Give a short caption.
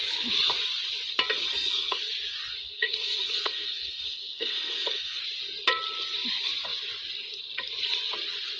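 A spatula stirring and scraping a thick curry in an aluminium pot with a steady sizzle.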